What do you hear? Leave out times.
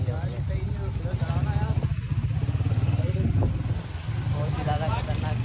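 A loud, uneven low rumble.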